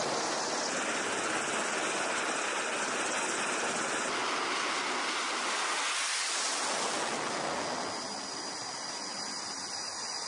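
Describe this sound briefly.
Aircraft carrier flight deck noise.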